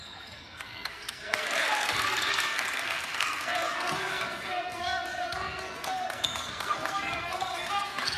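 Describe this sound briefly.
Basketball game sounds in a gym.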